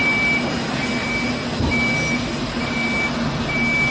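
Concrete mixer truck's reversing alarm sounding a steady high beep about once a second as the truck backs up, with its engine running underneath. A brief knock comes just under two seconds in.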